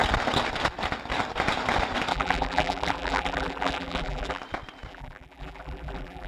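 Concert audience applauding, the clapping dying down about four and a half seconds in.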